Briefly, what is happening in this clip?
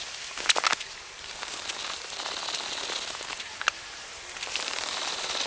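Hand brace turning a 3/4-inch auger bit through plywood.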